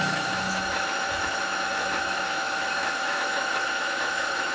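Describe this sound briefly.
CNC mill's end mill cutting a white Delrin workpiece on a 4th axis: the spindle runs with a steady whine over a hiss.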